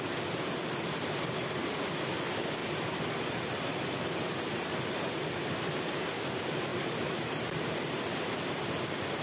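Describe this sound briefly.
Waterfall and the rocky stream below it rushing: a loud, steady hiss of falling water.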